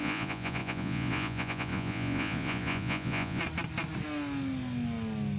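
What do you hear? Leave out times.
Exhaust of a silver first-generation Lexus IS saloon revved hard while stationary.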